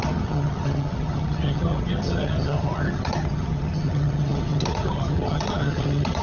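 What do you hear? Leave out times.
Scattered key clicks on a computer keyboard, a handful of separate sharp taps at irregular moments over a low steady hum.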